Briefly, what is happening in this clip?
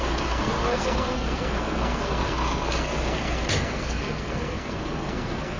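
A large vehicle's engine running steadily with a low rumble, and a sharp knock late on.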